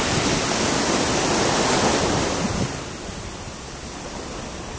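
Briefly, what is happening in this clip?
Small waves breaking and washing up a sandy beach.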